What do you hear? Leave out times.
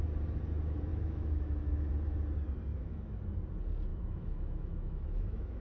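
Inside an Optare Versa single-deck bus on the move: a loud, steady low rumble of the engine and drivetrain, its note rising and falling several times, with a few sharp clicks and rattles from the body.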